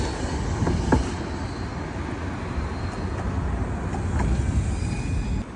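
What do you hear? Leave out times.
71-623 (KTM-23) low-floor trams running along street track: a steady rumble of wheels on rail and motor noise that swells as they pass.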